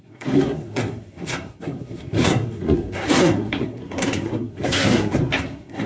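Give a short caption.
Blue flexible plastic conduit holding battery cables being pushed and worked into a boat's gunnel, scraping and knocking against the aluminium side panel and woodwork in repeated, irregular strokes.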